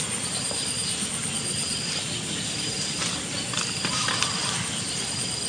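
Outdoor ambience of insects: a steady high pulsing chirr with a short high chirp repeating about once a second, over a low steady background hum.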